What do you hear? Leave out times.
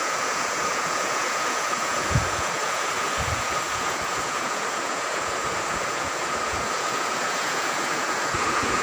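Floodwater rushing steadily down a swollen river that is still rising, with a thin, steady high tone running through it. A few low bumps on the microphone come and go.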